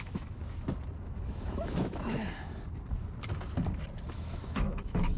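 Knocks, clicks and rustling from a gaming chair being handled and pulled about among the trash in a metal dumpster, a dozen or so sharp hits scattered through, over a steady low rumble.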